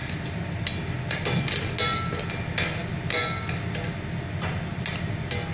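Metal tongs clicking against a metal sheet tray and the rim of a stainless stockpot as pieces of roasted fish bone are picked up and dropped into the pot for a fish stock. Irregular sharp clicks, some ringing briefly.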